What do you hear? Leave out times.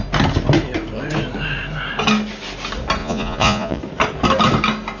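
Irregular metal clanking, scraping and knocking as the stock exhaust header pipe of a Yamaha Raptor 700 ATV is wiggled and yanked free of the engine and frame.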